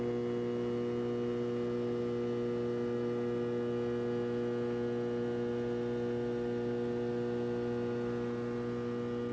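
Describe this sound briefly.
Steady electrical mains hum.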